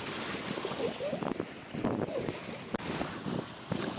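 Wind gusting across the microphone over small lake waves lapping and splashing at the shoreline, with irregular little splashes throughout.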